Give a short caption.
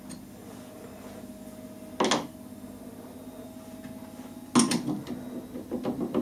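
Steel bar knocking and scraping against the jaws of a three-jaw lathe chuck as it is seated by hand, with the chuck key clicking and rattling as the jaws are closed on the bar. Irregular metallic knocks and short rattles.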